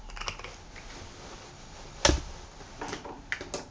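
Clicks and light knocks of makeup items being handled, such as eyeshadow pans and brushes picked up and set down. One sharp click comes a little past halfway, then a quick run of lighter clicks near the end.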